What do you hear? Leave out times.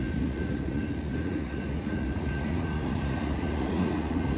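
Union Pacific double-stack container train rolling past at speed, mid-train: a steady rumble of the well cars' wheels on the rails, with a thin steady high-pitched tone over it.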